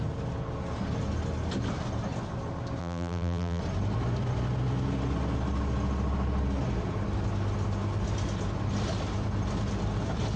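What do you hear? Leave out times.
Scania NewOmnicity city bus heard from inside the passenger cabin while driving: its engine and drivetrain give a steady low drone whose pitch rises and falls as the bus pulls away and slows, with a few brief rattles and knocks from the body and fittings.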